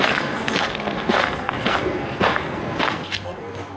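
Footsteps walking on a dirt-and-gravel path, a steady pace of about two steps a second.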